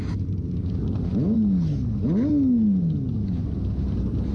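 Motorcycle engine running low and steady, then revved twice: the pitch climbs quickly and falls back about one and a half seconds in and again about a second later, before settling back to a steady low running.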